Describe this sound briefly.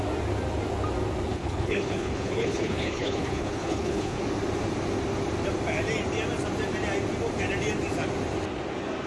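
Steady machinery noise of a basement plant room with pumps and tanks.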